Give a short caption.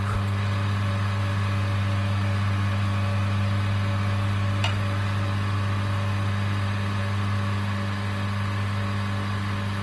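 Wood lathe running with a steady low hum while a skew chisel cuts a spinning wooden chess piece.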